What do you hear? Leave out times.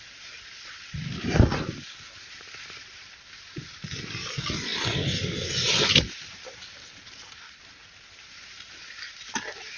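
Maize leaves rustling and crackling as someone pushes through the dense stalks, the leaves brushing over the microphone. The rustling comes in irregular bursts.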